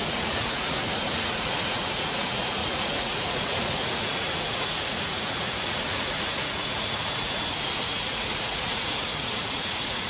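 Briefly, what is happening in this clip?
Steady rush of wind and C-17 turbofan engines heard inside the cargo hold with the side paratroop door open in flight, with a faint high engine whine over it.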